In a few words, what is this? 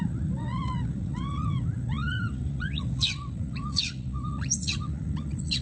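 monkey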